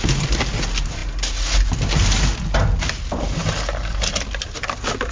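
Plastic trash bags crinkling and rustling, with scattered knocks and scrapes as a sheet of OSB board is handled among them.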